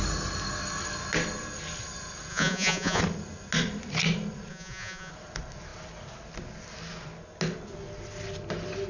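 Metal spatula tapping and scraping against a stainless-steel rolled-ice-cream cold plate while working a frozen ice cream sheet: irregular sharp taps and clicks, several bunched together a few seconds in.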